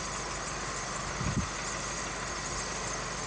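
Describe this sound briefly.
Cars waiting at a closed level crossing, idling as a low steady hum under a steady hiss with faint constant tones.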